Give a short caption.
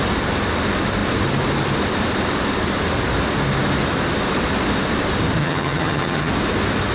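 Steady background hiss of room tone with a faint low hum, with no distinct events.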